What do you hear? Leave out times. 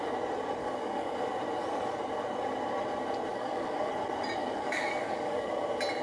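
MSR DragonFly pressurised liquid-fuel stove burning steadily at full flame under a pot, a loud even rushing noise.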